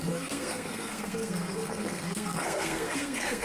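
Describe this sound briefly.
Spatula scraping and knocking against the side of a metal kadai as thick chicken curry is stirred, in irregular clicks and scrapes.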